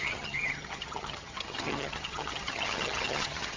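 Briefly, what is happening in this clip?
Wet sloshing and trickling of mud and water as an Indian rhinoceros shifts in its mud wallow.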